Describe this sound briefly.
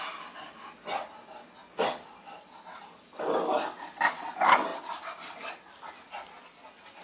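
Bulldogs' breathing and panting.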